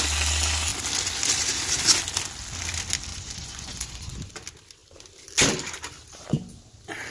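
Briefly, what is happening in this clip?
Aluminium foil crinkling and crumpling as a smoked steak is handled on it for wrapping.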